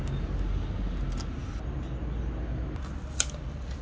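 Clear plastic transfer film holding a vinyl number decal being handled and pressed onto a painted metal plate: soft crinkling and light finger taps, with one sharp click about three and a half seconds in, over a steady low hum.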